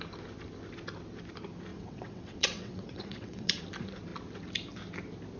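Close-up chewing of a piece of red bell pepper from a stuffed pepper: soft, wet mouth sounds broken by sharp clicks, the loudest a little under two and a half seconds in, then two more about a second apart.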